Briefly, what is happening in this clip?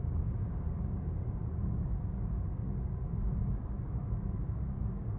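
Steady low rumble of road and engine noise heard from inside a moving car's cabin.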